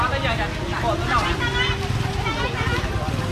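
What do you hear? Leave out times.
Small motorbike and scooter engines running as they pass close by in street traffic, a steady low rumble.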